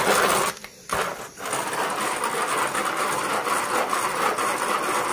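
Hand-cranked food chopper being cranked: its blades spin inside the plastic bowl and rattle the dry crumbs in a continuous grinding whirr, broken twice briefly about a second in, and stopping at the end.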